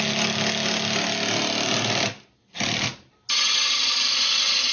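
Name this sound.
wood lathe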